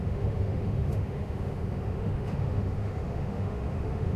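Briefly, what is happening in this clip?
Running noise of a 285-series sleeper train, heard from inside a compartment: a steady low rumble of wheels on rail.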